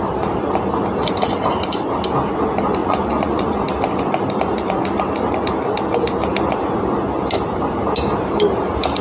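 Light metallic ticks of a thin steel rod tapping and scraping inside a mixer grinder motor's aluminium end housing as oil is worked into the cotton pad around the bush, with a quick run of them in the middle.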